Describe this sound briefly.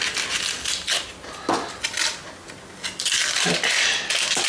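Dry, papery onion skin crackling and tearing as it is peeled off with a kitchen knife, in short scratchy strokes with brief pauses between them.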